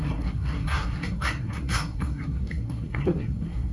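Someone chewing a crunchy spicy cheese puff ball: a run of small, irregular crunches, several a second.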